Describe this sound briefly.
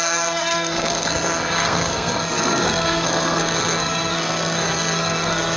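Electric motor and propeller of a Skywalker 1900 FPV plane, heard from its onboard camera.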